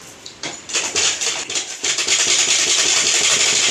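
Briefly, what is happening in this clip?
Merritt sewing machine stitching a folded sleeve hem. A few clicks sound as the handwheel is turned.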